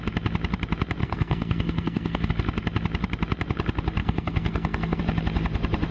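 Helicopter rotor chopping with a steady rapid beat of about ten blade slaps a second, over a steady engine hum.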